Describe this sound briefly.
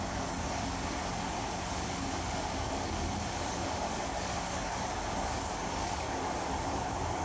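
Cabin noise inside a Kawasaki C151 MRT train running through an underground tunnel: a steady rush of wheel, track and tunnel noise.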